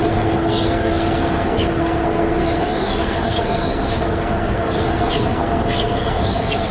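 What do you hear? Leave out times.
Small birds chirping and twittering repeatedly.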